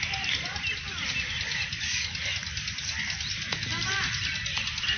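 Outdoor ambience: birds chirping in short scattered calls, with faint distant voices, over a steady low rumble.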